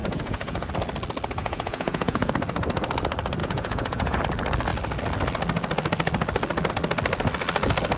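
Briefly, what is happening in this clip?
Light two-blade helicopter approaching and coming in to hover for a landing on snow: a fast rotor beat that grows louder as it nears.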